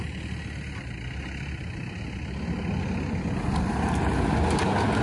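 Isuzu V-Cross pickup's diesel engine running on an off-road attempt, growing steadily louder over the last few seconds. A couple of sharp clicks come about three and a half and four and a half seconds in.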